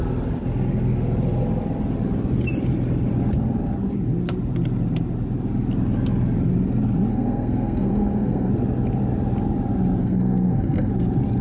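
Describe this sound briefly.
An engine idling steadily, a low even hum. A few sharp clicks break in.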